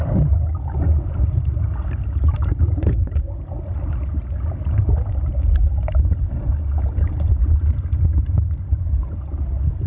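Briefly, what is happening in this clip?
Muffled underwater water noise from a submerged camera: a heavy, uneven low rumble with a few sharp knocks now and then.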